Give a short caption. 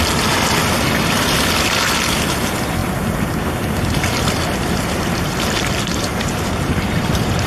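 Wind gusting on the microphone and water washing, over a steady low rumble from boat engines.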